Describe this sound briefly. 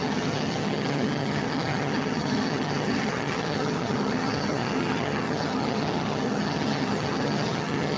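Dassault Falcon 50 business jet's Honeywell TFE731 turbofan engines running steadily at idle: an even jet noise with a thin high whine held at one pitch.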